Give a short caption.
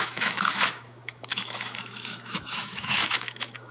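Metal screwdriver scraping, gouging and crunching into a crumbly dig-kit block in quick irregular strokes.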